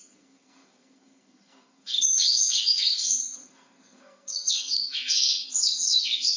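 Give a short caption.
Blackthroat (black-throated canary) singing long, rapid rolling phrases of high twittering notes in several bursts.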